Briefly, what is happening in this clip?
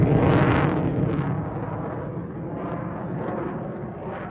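F-16 fighter jet flying past overhead.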